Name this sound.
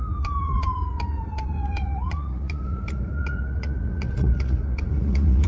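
siren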